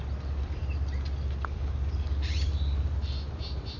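California scrub jay calling: one harsh high burst about halfway through, then a quick run of short calls near the end, over a steady low rumble.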